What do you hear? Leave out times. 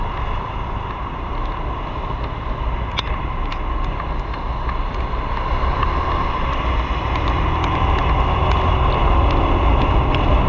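Riding on a motorcycle: wind rushing over the microphone along with engine and road noise.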